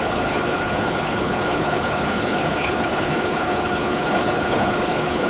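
Fire truck's engine running steadily, a constant mechanical drone with a thin steady whine over it.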